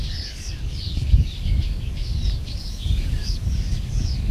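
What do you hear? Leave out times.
Small wild birds chirping and twittering in dense, overlapping calls.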